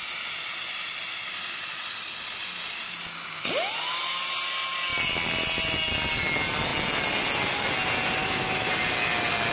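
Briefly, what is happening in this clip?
Glomatek pneumatic circular saw with a diamond blade cutting granite.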